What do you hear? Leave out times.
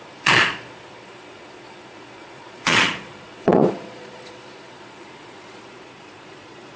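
A bowling ball striking a metal belt-buckle blank set in a wooden doming block, three heavy thuds.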